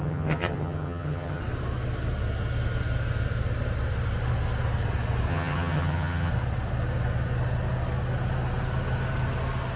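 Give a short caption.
Ford Triton V10 engine of a 1997 Ford E350 idling steadily with a low, even hum, quiet for its size.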